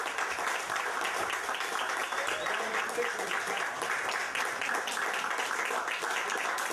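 Audience applauding: many people clapping steadily, with a few voices mixed in.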